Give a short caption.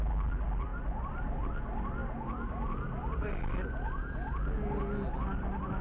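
Emergency siren heard from inside an ambulance cabin.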